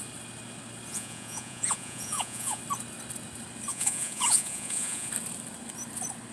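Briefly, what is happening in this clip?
English cocker spaniel whimpering in short, squeaky whines that come in scattered bunches, with faint rustling and scuffling as it paws at a cat in dry leaves and mulch.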